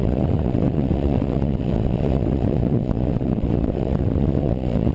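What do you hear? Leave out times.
Enduro dirt bike engine running at speed on a dirt track, heard through a bike-mounted action camera with heavy wind buffeting on the microphone.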